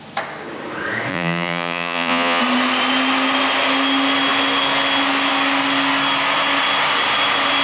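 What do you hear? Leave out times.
The Denford Vertical Router's 21,000 rpm spindle motor switching on with a click and spinning up.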